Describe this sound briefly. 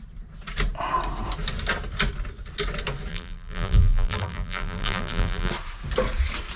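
Irregular clicks, taps and rustles of hands handling wires inside an electrical breaker panel and peeling numbered wire-marker labels from a booklet.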